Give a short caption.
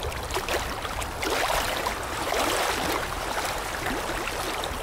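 A paper blending stump rubbing graphite into drawing paper: soft scratchy swishes that swell and fade in uneven strokes.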